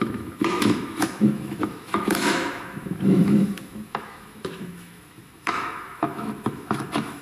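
Light clicks, taps and scrapes of an HK G41 rifle's pistol grip module and butt assembly being handled and fitted to the receiver. The sharpest clicks come a little over two seconds in and near six seconds, each followed by a short scrape.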